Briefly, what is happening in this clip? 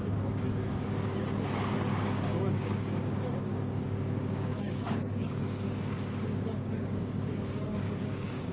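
A fire engine running steadily with an even hum, driving its pump, with the hiss of a fire hose jet spraying water onto a burning building.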